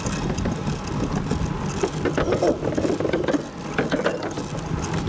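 Bicycle rolling along a wooden boardwalk, its tyres running over the planks with irregular clicks and knocks over a steady low rumble.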